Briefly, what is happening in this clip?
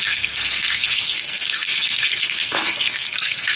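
Tap water running in a steady stream onto pieces of cut fish in a plastic bag, splashing over the hands that rub and rinse them and spattering onto the concrete floor, with small wet clicks throughout.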